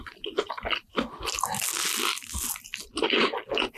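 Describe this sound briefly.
Crunching and chewing of deep-fried bread sandwiches with a crisp fried crust, a dense run of small crunches.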